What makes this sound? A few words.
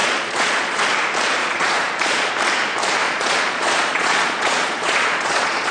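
applause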